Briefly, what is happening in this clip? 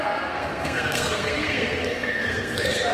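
Youth futsal game in a sports hall: voices calling out over each other, with the ball being kicked and bouncing on the wooden floor, the sounds echoing in the hall.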